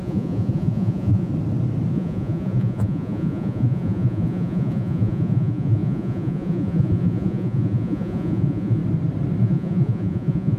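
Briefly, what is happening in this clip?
Steady engine and airflow noise inside the cabin of a Boeing 777-200ER with Rolls-Royce Trent 800 engines: an even, low rumble with a faint whine above it that does not change.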